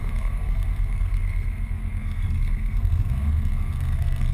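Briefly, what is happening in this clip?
Car engine and road noise heard inside a car's cabin, a steady low drone.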